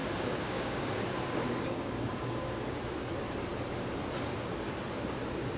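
Steady, even background noise, a hiss with a low rumble, with no distinct events.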